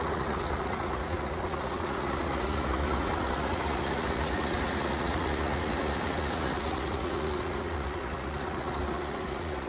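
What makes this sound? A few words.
truck engine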